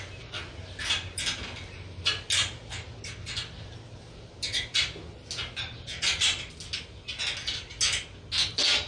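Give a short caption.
Hand tools and steel hardware working on a rail-switch joint: a wrench and loose nuts and bolts clinking and scraping against the steel rail in irregular short clicks.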